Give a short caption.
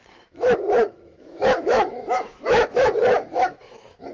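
A dog barking over and over in quick runs of several barks, with short lulls between the runs.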